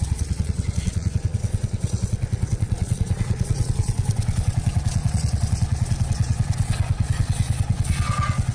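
Royal Enfield Hunter 350's 349 cc single-cylinder engine idling with a steady, evenly spaced low beat.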